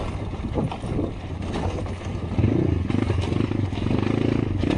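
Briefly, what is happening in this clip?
Kawasaki KLX 150 dirt bike's single-cylinder four-stroke engine running at low revs over a rocky dirt trail, with stones and the bike's chassis clattering along the way.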